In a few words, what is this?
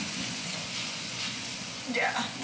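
woman's voice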